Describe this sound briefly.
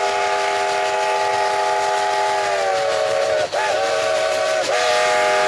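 Steam locomotive whistle sounding several notes at once in the long-long-short-long grade-crossing pattern.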